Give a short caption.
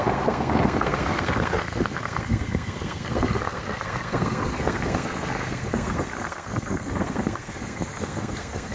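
Motorcycle engine running while riding, mixed with wind rushing over the phone's microphone.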